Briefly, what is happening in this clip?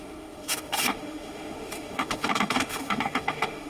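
Hands handling a freshly glued wooden box and glue bottle on a workbench: a couple of small clicks.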